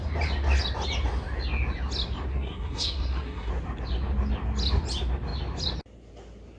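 Small birds chirping again and again over a steady low rumble. Both cut off abruptly about five and a half seconds in, leaving a much quieter background.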